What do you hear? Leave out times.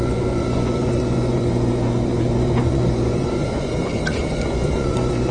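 Electric pottery wheel running with a steady hum and a faint wavering whine, while wet clay and slurry swish under the hands as the clay is centered and coned up.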